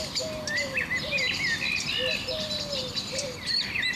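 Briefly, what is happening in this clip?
Forest birds singing and chirping, with many short high calls.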